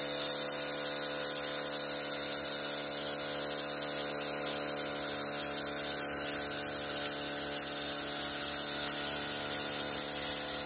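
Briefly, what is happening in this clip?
Ryobi electric pressure washer running, its motor-driven pump humming steadily under the hiss of the water jet on concrete.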